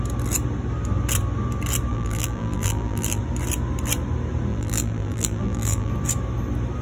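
Hand file scraping in short, irregular strokes, a little under two a second, smoothing the sharp ends of soldered copper wire.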